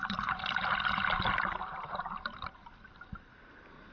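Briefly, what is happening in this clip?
Seawater sloshing and gurgling against a camera held at the ocean surface.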